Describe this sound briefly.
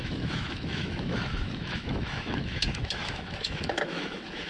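Mountain bike ridden over a dry dirt trail: constant tyre noise with frequent rattles and knocks as the bike goes over bumps.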